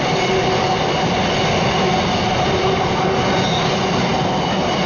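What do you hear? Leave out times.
Long freight train passing through the station at speed, its wagon wheels rumbling and clattering over the rail joints, with steady ringing tones from the wheels on the rails.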